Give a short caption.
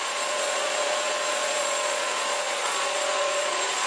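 Bissell CrossWave wet-dry vacuum-mop running in hard-floor mode while pushed back and forth over a hardwood floor. The motor gives a loud, steady whine with a hiss, holding level throughout.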